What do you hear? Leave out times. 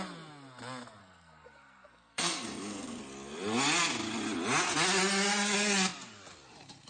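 Dirt bike engine revving, its pitch sweeping up and falling away in long glides.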